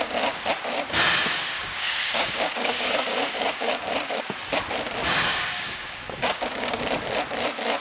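Blue protective plastic film being applied to aluminium discs on a film-covering machine, giving dense, rapid crackling over a steady machine running underneath. Hissy swells come about a second in and again about five seconds in.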